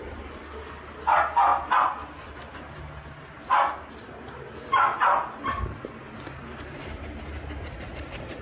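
A dog barking in short bursts: three quick barks a little over a second in, a single bark a couple of seconds later, then two more barks close together.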